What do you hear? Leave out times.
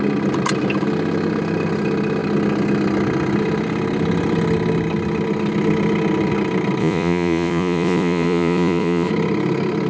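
Small outboard motor on an aluminium fishing boat running steadily.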